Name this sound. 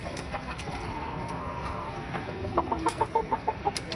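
rooster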